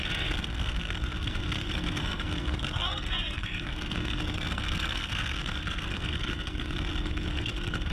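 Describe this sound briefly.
Yamaha 250 SHO V6 outboard running at wide-open throttle, pushing a bass boat at about 77 mph, with heavy wind rushing over the microphone. The drone and wind noise hold steady throughout.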